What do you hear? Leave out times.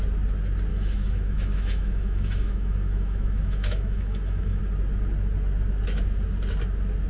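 A steady low rumble with a hum to it, with a few faint clicks and rustles from a cardboard fill-valve package being handled.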